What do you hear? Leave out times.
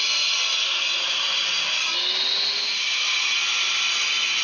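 Angle grinder cutting into masonry.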